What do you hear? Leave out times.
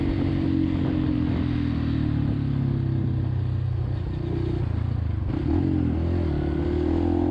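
Dirt bike engine running under way, heard from on board the bike. Its pitch rises and falls several times as the throttle is opened and closed.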